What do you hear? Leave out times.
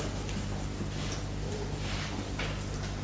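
Marker writing on a whiteboard: faint, quick scratchy strokes.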